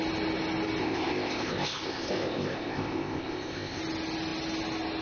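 Steady machinery noise of a running PVC pipe extrusion line, with a steady hum that cuts off abruptly about two seconds in.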